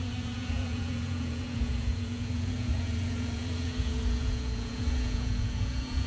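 Radio-controlled 3D helicopter running on or just above the ground, its rotor and motor giving a steady hum over a low rumble.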